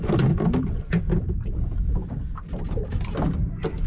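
Irregular knocks and slaps on a boat deck as a freshly landed snapper is handled, over a steady low rush of wind and water.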